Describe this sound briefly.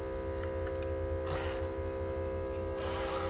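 Small electric motor of a handheld glue-remover tool whirring steadily, with its spinning steel pin scraping in short, irregular spells at the glue and cracked glass along the edge of a phone LCD.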